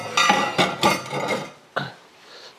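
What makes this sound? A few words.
tongs and pot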